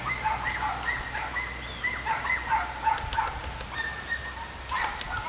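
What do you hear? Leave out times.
Hairy woodpecker chiselling into a tree trunk to excavate its nest hole, giving scattered sharp taps.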